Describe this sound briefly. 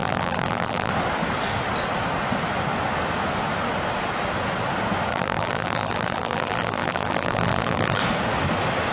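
Tsunami floodwater rushing along a street and between buildings, heard as a loud, steady rush of water.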